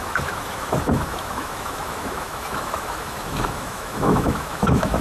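Steady rush of river water around a drift boat, with a couple of soft knocks, one about a second in and a louder one near the end.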